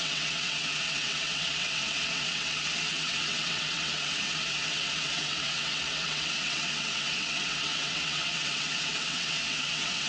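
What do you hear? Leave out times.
Ultralight trike's engine and propeller droning at a steady cruise, with air rushing hard over the microphone.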